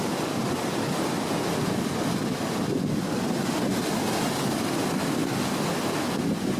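Heavy Atlantic storm surf breaking and churning in a continuous loud rush, with strong wind buffeting the microphone.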